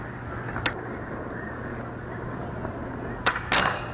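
Skateboard wheels rolling on concrete, with a single click about a second in. Near the end come several sharp clacks as the board is popped and lands on a metal flat bar to grind.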